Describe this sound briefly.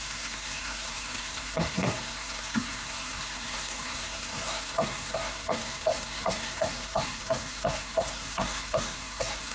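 Diced chicken sizzling in oil in a nonstick frying pan, with a wooden spoon knocking against the pan as it is stirred.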